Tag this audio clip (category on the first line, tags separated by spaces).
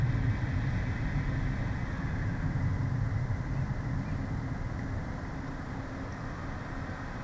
Soundscapes > Nature
nature weather-data field-recording Dendrophone natural-soundscape raspberry-pi artistic-intervention modified-soundscape soundscape data-to-sound phenological-recording alice-holt-forest sound-installation